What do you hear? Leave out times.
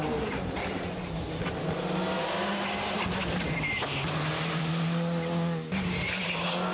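Rally car engine at full throttle on a stage, revving up in pitch and dropping back at each gear change, over and over, with tyre and road noise underneath.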